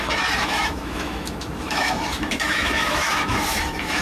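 A utensil stirring and scraping around a nonstick skillet of heating cream-and-butter sauce, in uneven strokes with a click at the start.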